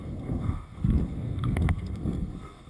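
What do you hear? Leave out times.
Wind rushing over a ski helmet camera's microphone during a powder ski descent, mixed with the skis swishing through snow.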